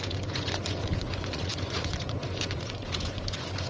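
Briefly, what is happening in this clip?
A cloth tent burning: dense crackling of the flames over a low rumble of wind on the microphone.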